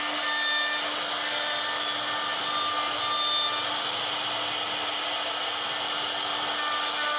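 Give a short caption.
Spindle of a 1325 CNC router carving a design into a wooden panel: a loud, steady machine whine under a low hum, with whistling tones that come and go as the bit cuts.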